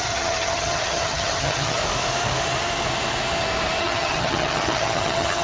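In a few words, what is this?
chainsaw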